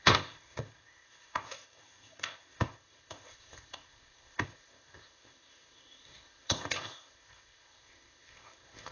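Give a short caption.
Irregular knocks and thuds of objects being handled and set down, about a dozen in all.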